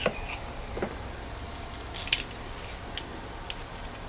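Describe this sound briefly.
Small screws being picked up and started into a ratchet head's cover plate with a screwdriver: a few light metal clicks and faint handling scrapes.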